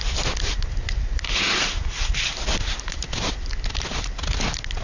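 Snow crunching and scraping, about one or two uneven crunches a second, as a man shovels and steps about in packed snow.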